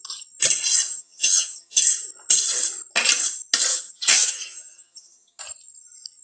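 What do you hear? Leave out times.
Metal cutlery scraping and clinking against a ceramic plate while the last noodles are gathered up.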